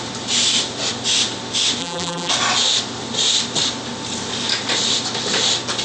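Broom swishing over office carpet in short strokes, about one to two a second, growing fainter in the second half.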